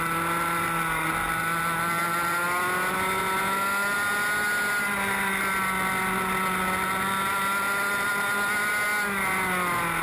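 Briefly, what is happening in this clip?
A 125cc two-stroke TAG kart engine heard onboard at racing speed, its revs dropping into each corner and climbing again down the straights, several times over.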